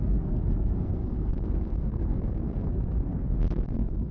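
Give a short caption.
Loud, steady rumble of an airliner's jet engines heard from inside the cabin during a takeoff roll in which one engine stalls and catches fire.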